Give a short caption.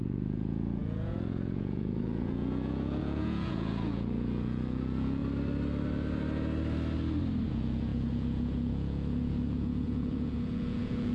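Motorcycle engine running under way with a low rumble.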